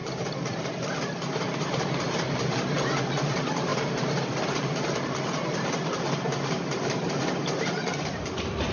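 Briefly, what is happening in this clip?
An old machine tool runs while cutting grooves into a steel tractor rear axle half shaft, making a steady, rapid, rhythmic clatter.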